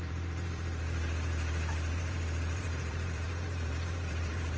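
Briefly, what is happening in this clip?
125B excavator's diesel engine running steadily, heard loud and close from the operator's seat.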